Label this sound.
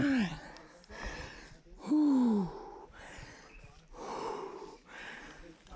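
breathing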